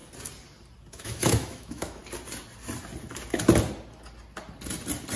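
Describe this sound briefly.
A cardboard parts box and its packing being opened and handled by hand.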